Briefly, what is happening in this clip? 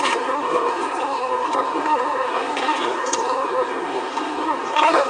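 A steady, unchanging whining hum.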